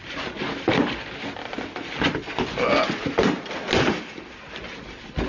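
Cardboard shipping box being worked open by hand: cardboard scraping and rustling, with several sharp knocks, the loudest two about three and a half seconds in.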